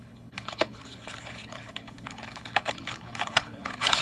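Small cardboard box being handled and opened, and its clear plastic tray slid out: a run of light taps, clicks and scrapes with crinkling, busiest near the end.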